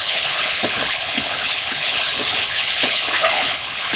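Chicken curry with onion, masala and tomato sizzling in a metal kadhai as it is stirred, with a few light knocks and scrapes of a metal spatula against the pan.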